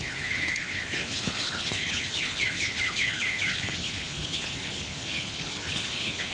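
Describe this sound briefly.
Many small birds chirping and twittering together in a steady chorus.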